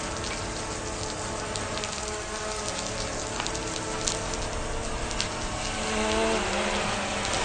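Softwash solution spraying from a nozzle at the top of a long application pole and pattering onto a building's glass: a steady, rain-like hiss with a few light ticks.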